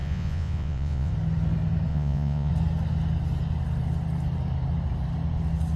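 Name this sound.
engine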